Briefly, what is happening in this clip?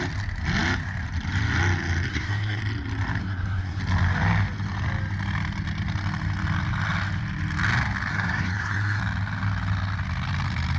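Mega truck engines running hard at high revs as two trucks race over a dirt course, one of them a supercharged 'blower' engine; loud and continuous.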